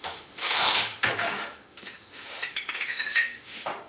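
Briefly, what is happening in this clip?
Metal exhaust pipe sections being handled and fitted together by hand on a steel welding table: irregular clanks and knocks, with a few longer scrapes of metal on metal.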